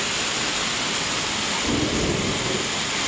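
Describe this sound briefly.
Hailstorm: hail and rain pelting the ground, street and rooftops in a dense, steady hiss.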